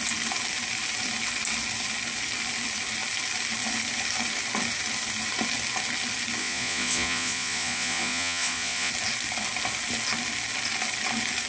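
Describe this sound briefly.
Eggs and sliced sucuk sizzling steadily in a frying pan, with a fine crackle throughout.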